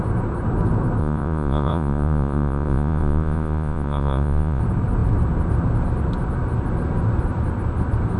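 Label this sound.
car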